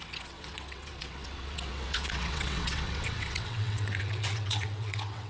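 Crisp fried banana chips being bitten and chewed close up: sharp, irregular crunches, one loud crunch about two seconds in and another near the end, over a steady low hum.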